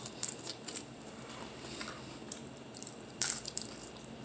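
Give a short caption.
Snow crab legs being cracked and eaten close to the microphone: irregular sharp cracks and clicks of shell, with chewing and mouth noises between them.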